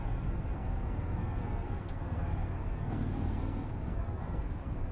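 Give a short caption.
Honda Steed 400's V-twin engine running steadily as the motorcycle rides through city traffic, heard through a helmet camera's microphone with a heavy wash of wind and road noise.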